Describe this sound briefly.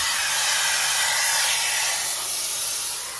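Henry vacuum cleaner in use.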